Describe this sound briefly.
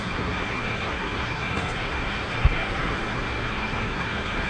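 Steady background hiss and hum with a thin, steady high-pitched tone.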